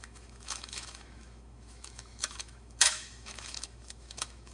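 Small resealable plastic parts bags rustling and crinkling as they are handled, with scattered light clicks and one sharper crinkle about three seconds in.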